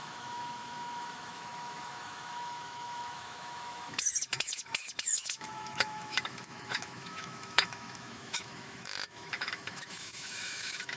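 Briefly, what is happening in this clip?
Handling sounds from a resin-and-wood casting being worked on the bench.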